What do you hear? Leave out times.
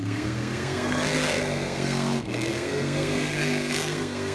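Monster truck engine revving hard, its pitch climbing and dropping again and again as the truck spins on the grass, with short sharp cracks scattered throughout.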